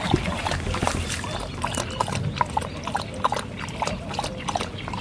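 A dog lapping water from a pond: a steady run of quick, wet laps with small splashes.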